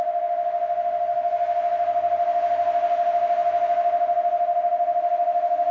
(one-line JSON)
{"title": "Havenkant, Leuven, Belgien - Leuven - Maaklerplek - sound installation", "date": "2022-04-23 18:30:00", "description": "Near the street side of the Havenkant - the sound of a sound installation by Amber Meulenijzer entitled \"Saab Sculpzure VI\" - part of the sound art festival Hear/ Here in Leuven (B).The sound of an old Saab car with several speakers on top of the roof.\ninternational sound scapes & art sounds collecion", "latitude": "50.89", "longitude": "4.70", "altitude": "29", "timezone": "Europe/Brussels"}